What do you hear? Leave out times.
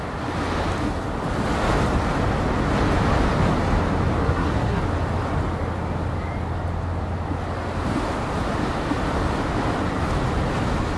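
Wind buffeting the microphone, a steady rushing noise with a low rumble and a few stronger gusts, over the faint sound of a steam-hauled passenger train running away into the distance.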